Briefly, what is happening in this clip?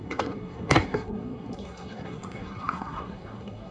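A few sharp clinks and taps from a metal tea tin and its lid.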